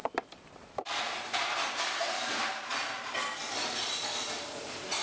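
A couple of sharp clinks of cups or tumblers on a table, then, after an abrupt switch about a second in, a loud, dense clatter of dishes and metal utensils in a busy kitchen, which cuts off suddenly near the end.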